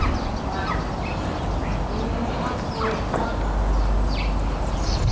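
Outdoor ambience with small birds chirping now and then. About five seconds in, a low buffeting rumble on the microphone grows louder and becomes the loudest sound.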